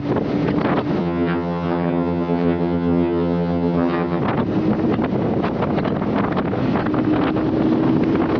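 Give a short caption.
Wind buffeting the microphone of a moving motorcycle, with the Honda CBR150R's single-cylinder engine running steadily underneath and its pitch shifting slightly.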